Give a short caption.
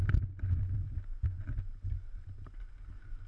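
Footsteps and gear rubbing against a body-worn camera as the wearer moves: a constant low rumble with many small knocks and rustles, louder stretches of rustle a few times.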